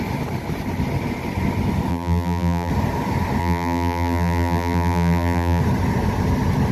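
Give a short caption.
Combine harvester running steadily while cutting soybeans, heard from inside the cab: a constant drone of engine and threshing machinery with a faint steady whine.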